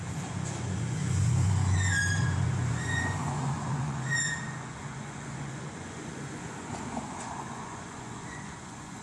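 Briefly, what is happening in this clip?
Pickup truck engine running as the truck creeps up onto a flatbed trailer.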